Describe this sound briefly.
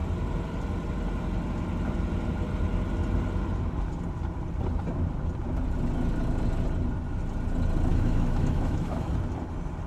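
Pickup truck's engine and drivetrain running as it is driven, heard from inside the cab, on its first drive with a new clutch and a replacement transmission being run through the gears.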